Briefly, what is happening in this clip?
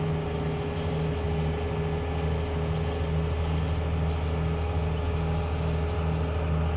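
Grimme GZ potato harvester at work behind a Case 5150 Pro tractor: a loud, steady drone of the tractor engine and the harvester's driven webs and elevator, with a fast, even pulsing.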